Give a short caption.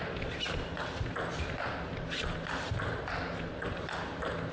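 Table tennis rally.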